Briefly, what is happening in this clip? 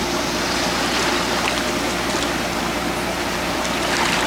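Small motorboat's outboard engine running steadily while towing a rider on an inflatable float, under a constant hiss of wind and water.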